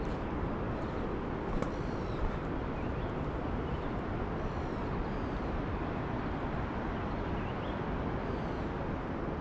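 Outdoor hillside forest ambience: a steady rush of wind buffeting the microphone, with a bird giving a few short, high, descending chirps now and then. A single sharp handling knock comes about one and a half seconds in.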